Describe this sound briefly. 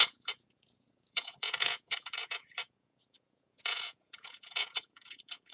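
Shards of a broken ceramic bowl clinking and scraping as they are handled and set down.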